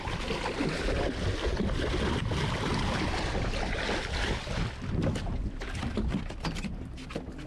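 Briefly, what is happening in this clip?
Fishing boat running across open water: a low rumble and rushing water with wind buffeting the microphone.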